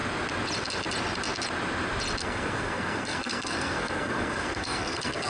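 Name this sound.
auditorium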